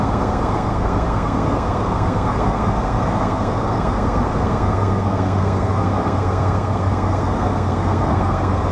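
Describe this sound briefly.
Cessna 152's four-cylinder engine and propeller droning inside the cabin under a loud rush of airflow.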